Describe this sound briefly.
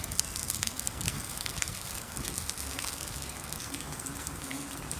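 Heavy rain falling on garden plants, soil and paving.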